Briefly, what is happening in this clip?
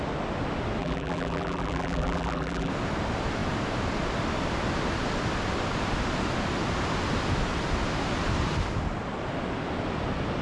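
Steady rushing noise of a ride in an open-sided Kurobe Gorge trolley train, with wind buffeting the microphone.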